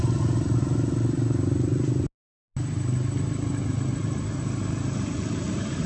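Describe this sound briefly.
Motor vehicle engines running steadily in passing road traffic.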